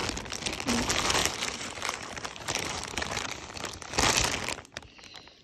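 Clear plastic bag of snack mix crinkling and rustling as a dog noses at it, loudest about four seconds in and dying away near the end.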